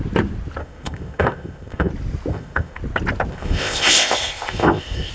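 Small waves knocking and slapping against a boat's hull in an irregular run of short knocks, with a brief buzzing whir about three and a half seconds in.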